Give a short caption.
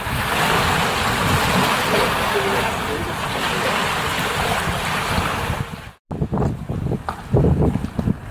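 Storm wind buffeting the microphone in gusts over the wash of floodwater lapping against the street.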